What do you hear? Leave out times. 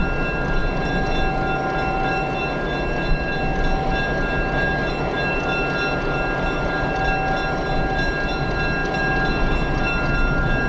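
Drone propellers humming steadily in flight, a constant whine made of several fixed high tones over a hiss.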